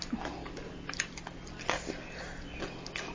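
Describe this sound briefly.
Close-miked eating: chewing and lip smacks with crisp, crunchy bites, many small clicks scattered irregularly, over a steady low hum.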